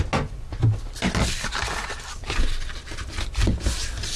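Paper being handled and folded over, then pressed flat by hand: soft rustling and crinkling broken by several light taps and knocks.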